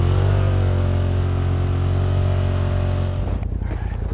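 Polaris RZR side-by-side's engine under throttle: the pitch dips briefly, climbs back and holds steady as the machine drives off across the snow. About three seconds in, the steady engine note gives way to a rougher, noisier rumble.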